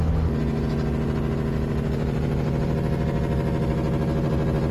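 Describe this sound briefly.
Semi truck's diesel engine running steadily on the highway, heard from inside the cab.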